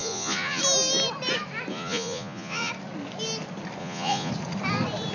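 Young children's voices calling out and chattering in high-pitched tones, loudest about half a second in.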